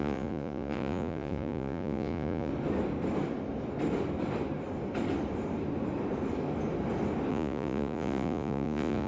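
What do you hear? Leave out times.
81-717.5P metro train accelerating away from a station, heard inside the car.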